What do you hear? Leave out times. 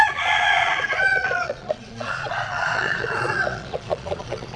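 Roosters crowing several times.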